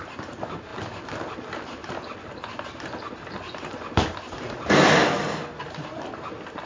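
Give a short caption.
Footfalls of the Mercury biped robot, an irregular clip-clop of knocks as its feet strike a floor mat in continuous recovery steps, the passive-ankle robot stepping to keep its balance.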